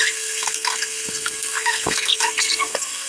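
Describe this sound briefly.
Sped-up time-lapse audio of drinks being prepared.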